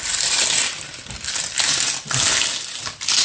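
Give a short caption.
Stiff wrapping crinkling and tearing as it is pulled off a new-in-wrap Lee Enfield No. 4 Mk 2 rifle, in uneven spells of rustling and crackling.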